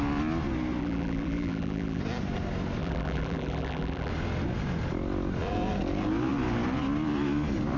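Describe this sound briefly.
2023 Kawasaki KX250 four-stroke single-cylinder dirt bike engine under hard riding, its pitch repeatedly climbing as the throttle is opened and dropping back on shifts and off-throttle moments, about a dozen times over the stretch.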